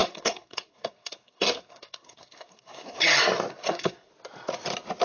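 Handsaw teeth scraping and catching on the metal lid of a tin can as it is sawn open, making irregular clicks and rasps, with one longer, louder scrape about three seconds in.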